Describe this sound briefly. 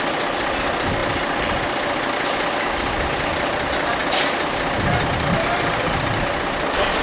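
Heavy truck's diesel engine running steadily.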